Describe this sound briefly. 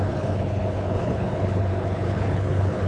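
Engine of a 140-horsepower Sea Ray ski boat running under way, with wind on the microphone and water rushing past the hull.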